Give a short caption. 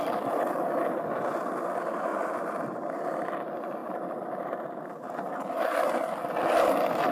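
Skateboard wheels rolling over rough asphalt: a steady rumble that swells louder a few times along the way.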